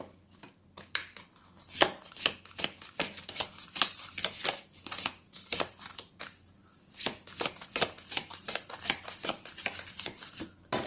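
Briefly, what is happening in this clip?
A tarot deck being shuffled by hand: a rapid patter of card clicks in three long runs.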